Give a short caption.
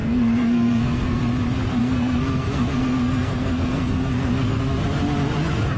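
Turbocharged Yamaha YXZ1000R's three-cylinder engine pulling hard, its pitch rising and falling with the throttle.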